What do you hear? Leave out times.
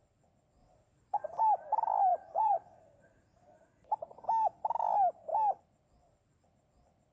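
Female spotted dove cooing.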